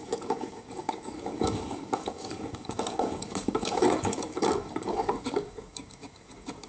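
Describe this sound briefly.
Small screwdriver working the screw terminals on a circuit board as wires are fastened in, with faint, irregular clicks and scratches from handling the wires and board.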